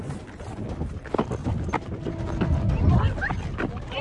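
Footsteps of people running on pavement, a series of irregular thuds, mixed with knocks and rustle from a handheld camera carried at a run.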